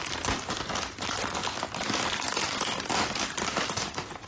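Plastic Crax Rings snack packet crinkling and crackling as hands rummage through the corn rings inside it, with irregular sharp crackles, the loudest just after three seconds in.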